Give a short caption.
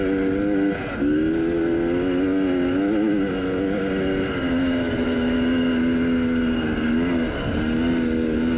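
Two-stroke Yamaha YZ dirt bike engine under race throttle, heard up close. It revs up and down repeatedly through the trail.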